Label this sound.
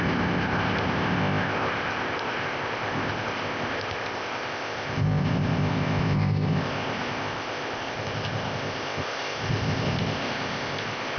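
truck engine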